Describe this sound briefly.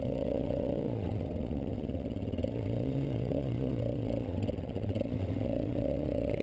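ATV (quad bike) engine running on the move, its pitch rising and falling repeatedly with the throttle as the quad rides along a snowy track.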